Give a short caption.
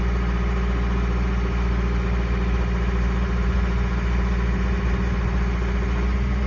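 Case 1840 skid steer loader's Cummins diesel engine idling steadily.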